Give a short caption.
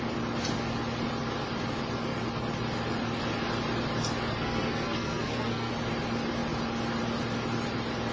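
Steady background machine hum: an even hiss with a constant low tone.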